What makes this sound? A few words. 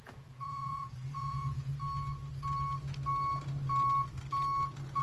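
backup alarm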